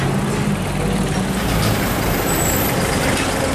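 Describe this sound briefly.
Street traffic: engines of a city bus, trucks, cars and a motorcycle running and passing in a steady mix, with a few brief clicks.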